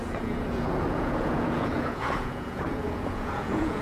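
Town street ambience: a steady low rumble of road traffic, with faint distant voices.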